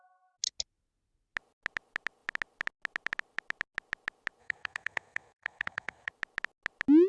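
Phone keyboard tap sounds: a rapid, irregular run of about thirty short clicks as a text message is typed out. Just before the end comes a short rising swoop, the loudest sound here, the kind a messaging app plays when a message is sent.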